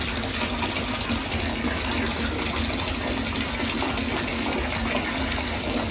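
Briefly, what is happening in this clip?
Bath tap running full, water pouring steadily into a filling bathtub.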